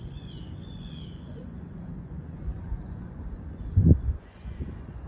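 Steady outdoor chorus of crickets and other insects, with a series of short falling chirps in the first second and a half. A brief low thump about four seconds in is the loudest sound.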